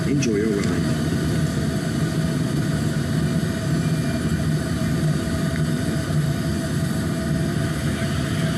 Amnerfield Railway, Amners Farm, Burghfield, UK - Miniature steam trains
This is the sound of the completely charming miniature railway at Amners Farm. A tiny bell signals for trains to go, and then miniature engines, waiting in the sidings, head off with a tiny toot-toot. The engines are powerful enough to power two little cars on which the public can sit, and the driver sits in front of the tiny train, shoveling tiny pieces of coal into the tiny fire that powers the tiny engine.
Reading, UK, 6 May 2017